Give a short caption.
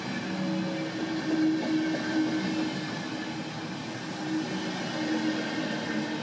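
Intercity passenger coaches rolling past at close range: a steady rumble of wheels on rail with a faint steady hum of tones.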